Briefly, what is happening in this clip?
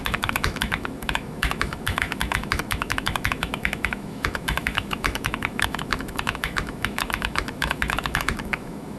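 Typing on a CIY GAS67 gasket-mount mechanical keyboard.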